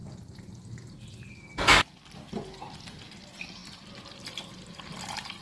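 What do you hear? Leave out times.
Metal ladle stirring thick curry gravy in a stainless steel kadai, scraping and knocking against the pan now and then.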